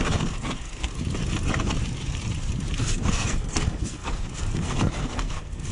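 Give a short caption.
Mountain bike clattering over a rough, rocky trail: a continuous run of irregular knocks and rattles from the tyres, frame and chain over a steady low rumble.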